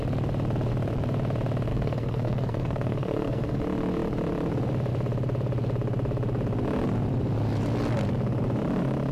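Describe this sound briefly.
Suzuki Satria F150's ported single-cylinder four-stroke engine running on the move through a loud roadrace exhaust.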